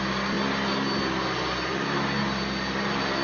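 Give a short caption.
Sanitaire SC679J commercial-grade upright vacuum cleaner running steadily while it is pushed back and forth over carpet.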